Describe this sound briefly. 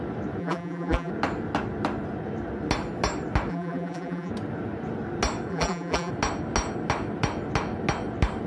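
Hand hammer striking a red-hot 7-inch common nail on a steel anvil, forging it flat.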